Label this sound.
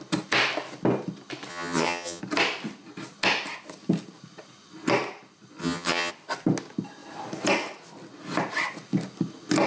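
kitchen knife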